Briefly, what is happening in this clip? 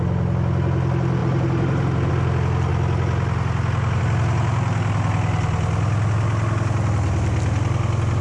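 A vehicle engine idling close by, steady with a slight wander in pitch.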